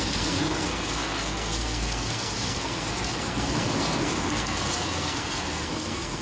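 Rain falling on a car's roof and windscreen, heard from inside the car, over a steady low rumble of the car and the traffic around it.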